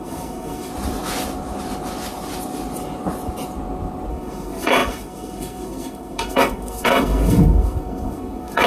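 White plastic spoon clicking and scraping against a plate as food is scooped: a handful of sharp clicks, starting about four and a half seconds in and the last two close together near the end.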